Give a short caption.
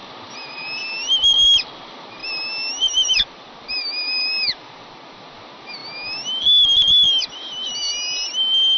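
Bald eaglets begging for food.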